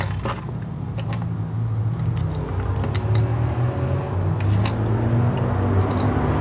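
Scattered small clicks and taps of metal parts being handled, as fingers fit an amplifier IC into a car head unit's metal heatsink. Under them runs a steady low hum that grows louder near the end.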